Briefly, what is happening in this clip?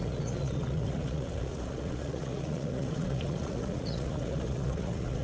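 Steady low rushing noise with a few faint, short high chirps.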